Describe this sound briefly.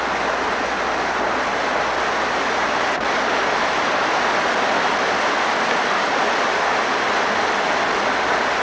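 Flooded Peachtree Creek rushing steadily, a continuous noise of fast floodwater.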